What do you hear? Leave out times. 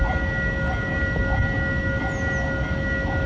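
Distant electric multiple-unit train approaching along the line.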